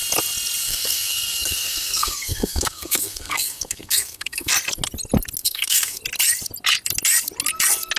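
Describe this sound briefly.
A power tool's motor runs with a steady whine.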